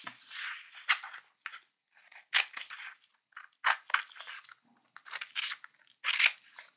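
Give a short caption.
Scissors cutting through a printed paper sheet: a run of short, crisp snips at an uneven pace.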